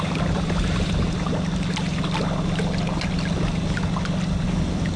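Boat's outboard motor idling steadily, a constant low hum under a steady hiss.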